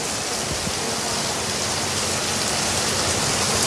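Heavy rain pouring down onto wet paving, a steady hiss that grows slightly louder.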